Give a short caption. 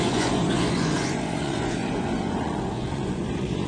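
Several motorcycles revving and passing close by while their riders pull wheelies, engine notes overlapping and rising and falling in pitch.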